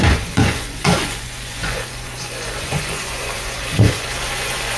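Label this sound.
frying pan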